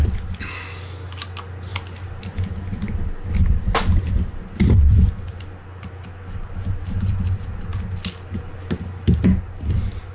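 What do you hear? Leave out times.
Irregular light clicks and taps of small tools and metal reel parts, with a few dull thumps of handling, as the screw and nut holding a Penn Clash 8000 spinning reel's lock plate are undone.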